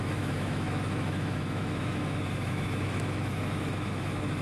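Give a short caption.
John Deere 4055 tractor's six-cylinder diesel running steadily under load while it drives a New Holland FP230 forage harvester chopping standing corn for silage: an even engine drone mixed with the chopper's machinery noise, with no change in pace.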